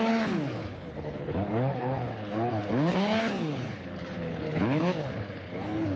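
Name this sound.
snowmobile engine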